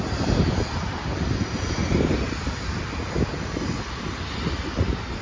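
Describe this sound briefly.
Autorack freight cars rolling past on the track, a steady low rumble of wheels with wind buffeting the microphone.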